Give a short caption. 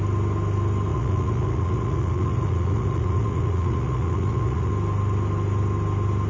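Steady hum of the rotary evaporator's vacuum system running.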